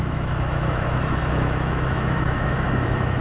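TVS Ronin 225's single-cylinder motorcycle engine running steadily under way, with a rush of wind and road noise. A brief high-pitched tone sounds near the end.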